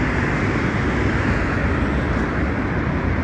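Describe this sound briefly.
Steady city road traffic: cars driving along a multi-lane street, a continuous noise of engines and tyres.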